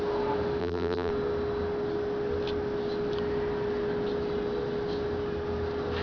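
A steady, unbroken single-pitch hum over a background hiss, with a few faint, short ticks scattered through it.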